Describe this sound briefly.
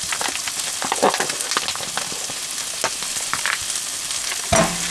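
Pork belly and kimchi sizzling in a steel frying pan on a wood stove.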